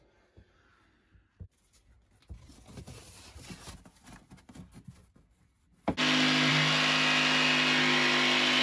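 Plywood panels knocked and rubbed into place in a wooden cupboard frame, then a cordless drill runs steadily for about three seconds and stops suddenly. The drill is the loudest thing here.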